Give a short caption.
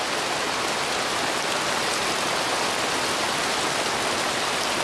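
Steady rain falling, an even hiss that keeps up without change.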